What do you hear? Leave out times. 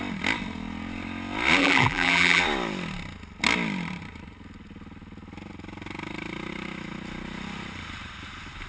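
Yamaha YZ450F four-stroke single-cylinder dirt bike engine revving hard and unevenly under load on a steep climb, heard from a camera on the bike, with many sharp knocks and clatter from the bike over rough ground.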